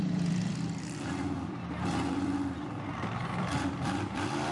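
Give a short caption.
Chevy mud trucks' engines revving hard in a mud pit, the pitch climbing and dropping again and again as the tyres churn and throw mud.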